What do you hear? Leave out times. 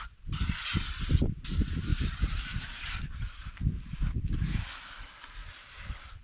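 Steel trowel scraping and smoothing wet cement mortar onto a concrete water-tank rim in repeated, irregular strokes with short pauses between them, and a low rumble that comes and goes underneath.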